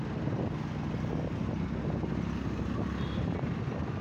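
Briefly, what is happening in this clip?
Motorcycle engine running while riding through town traffic, with steady road noise from the surrounding vehicles.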